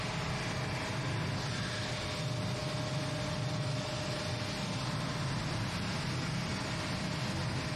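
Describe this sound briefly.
Automatic granite slab polishing line running: a loud, steady machine drone with a thin, steady whine held over it, the motors and polishing heads working on the wet stone.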